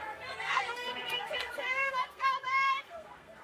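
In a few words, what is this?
children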